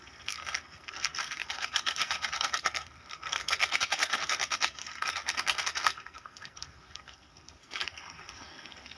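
Chicken karahi sizzling hard in an aluminium pot over a wood fire, a dense crackle that stops abruptly about six seconds in and leaves a faint hiss. A single sharp click near the end.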